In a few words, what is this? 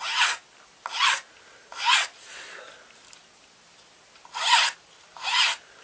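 file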